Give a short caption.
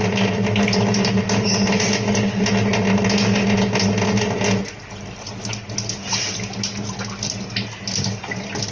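Kitchen tap running into the sink as hands are washed under the stream.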